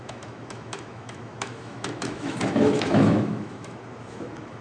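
Plastic keys of a graphing calculator being tapped, a quick uneven run of small clicks, with a brief voice-like sound about three seconds in.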